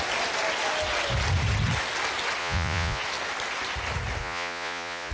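Audience applauding, the clapping slowly dying down toward the end.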